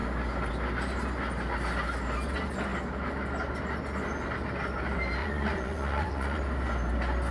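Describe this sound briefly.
Tracked earthmoving machine at work: its diesel engine running with a steady low rumble, and a steady high squeal from the steel tracks.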